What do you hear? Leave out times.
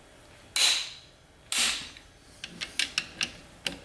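Ratchet and torque wrench working the connecting-rod bolts of an LS V8 short block, torquing them to 82 foot-pounds. Sharp metallic clicks come first.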